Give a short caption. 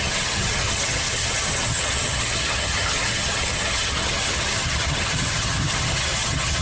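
Steady steam hiss from a standing GWR 'Large Prairie' 2-6-2T tank locomotive, over the low running of a telehandler's diesel engine.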